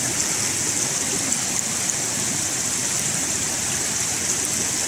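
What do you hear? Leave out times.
Shallow river rushing over a stony riffle: a steady hiss of running water.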